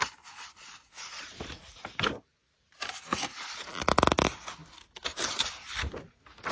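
Paper pages of a picture book being handled and turned: soft intermittent rustles and scrapes, with a louder rasping rustle about four seconds in as a page flips over.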